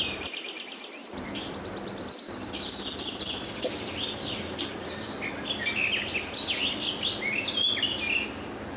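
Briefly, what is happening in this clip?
Small birds chirping and calling in quick, overlapping twitters, with soft scraping of damp sand under a small hand trowel.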